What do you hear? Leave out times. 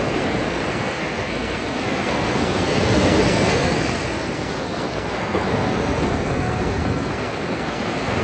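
Mediterranean Sea surf: waves breaking and washing in.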